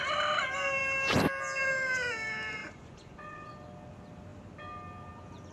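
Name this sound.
church bell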